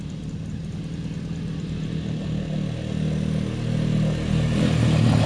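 Honda ATV engines running as two quad bikes ride toward the listener, growing steadily louder throughout.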